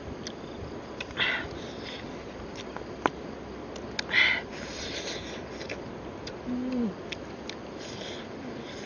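Someone eating fried eel with chilli by hand: small clicks and two short slurping sucks, over a steady high drone of evening insects. A single short, low, falling hoot-like call sounds about six and a half seconds in.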